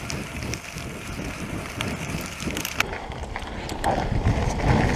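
Mountain bike rolling fast along a dirt singletrack: tyre rumble and wind on the microphone, with a few sharp clicks and rattles from the bike. The rumble grows louder over about the last second.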